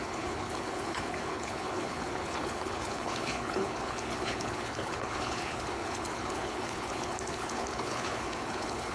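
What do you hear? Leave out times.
A metal ladle scooping kimchi hot-pot soup from a pan into a ceramic bowl: soft pouring and a dozen or so scattered light clinks and taps of the ladle against the pan and the bowl, over a faint steady hum.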